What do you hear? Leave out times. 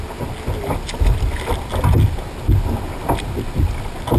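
Water splashing and hollow thumps and knocks against a plastic kayak hull as a dog is hauled out of the water and scrambles aboard, in two rough, uneven bursts.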